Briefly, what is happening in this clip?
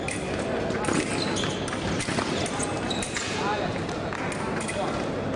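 Foil fencing: many sharp clicks of blades meeting and knocks of shoes stamping on the piste, under a steady murmur of voices in a large, echoing hall.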